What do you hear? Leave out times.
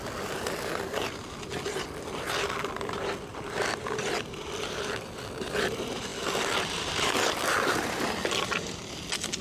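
Ice skate blades on hard natural black ice, scraping and cutting in repeated strokes as skaters glide past close to the ice. The scraping swells loud and fades away several times.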